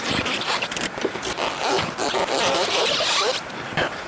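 Rapid, uneven clicking of an insulated ratchet wrench backing a nut off a high-voltage bus-bar stud. The clicking stops shortly before the end.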